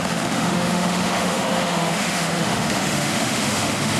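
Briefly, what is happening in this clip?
Several demolition derby cars' engines running and revving together, their pitches rising and falling over one another, above a steady wash of noise.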